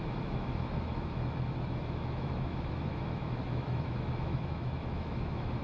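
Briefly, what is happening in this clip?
A steady low droning hum under an even hiss, unchanging throughout, with no distinct knocks or voices.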